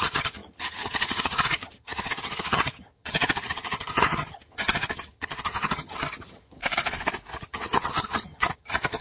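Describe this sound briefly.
Snow being worked in quick, repeated scraping and crunching strokes, in irregular bursts with short pauses.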